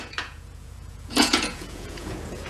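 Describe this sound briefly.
Plastic housing and parts of a Milwaukee cordless impact driver clicking, knocking and scraping as they are handled and pressed together.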